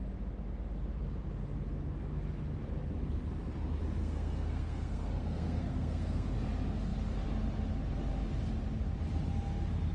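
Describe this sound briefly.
Road traffic passing, a steady rumble of vehicle engines and tyres.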